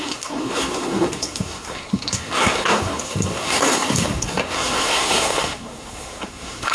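Handling noises: a backpack's fabric rustling and its fittings clicking as it is searched, then sharper clicks near the end as a gun is lifted out of it.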